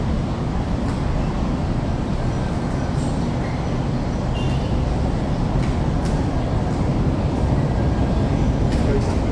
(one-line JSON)
{"title": "Botanicka zahrada, glasshouse", "date": "2011-04-11 14:47:00", "description": "interieur of the glass house of the botanical garden and the buffet nearby", "latitude": "50.07", "longitude": "14.42", "altitude": "202", "timezone": "Europe/Prague"}